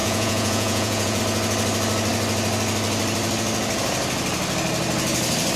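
Single-cylinder four-stroke diesel engine on a test rig running steadily, its firing strokes giving a fast, even chug.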